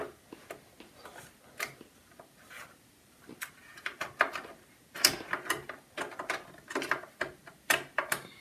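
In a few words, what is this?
RAM module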